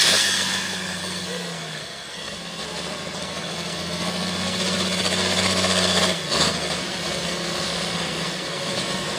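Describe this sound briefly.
Turbocharged diesel pulling tractor running flat out under load down the track.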